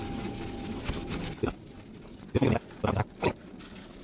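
Paper towel rubbing a stain off a motorcycle's steel exhaust pipe for the first second and a half, then two short grunts a little over half a second apart.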